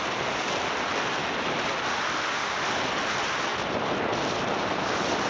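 Steady rush of wind buffeting the camera microphone as an e-mountain bike rides downhill, gathering speed.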